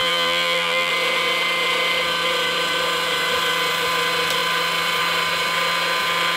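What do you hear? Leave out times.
Electric apple peeler's small motor running with a steady whine as it turns an apple against the peeling blade.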